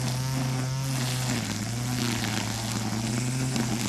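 Cordless battery-powered string trimmer running steadily, its spinning nylon line cutting grass: a steady hum whose pitch dips briefly about one and a half seconds in.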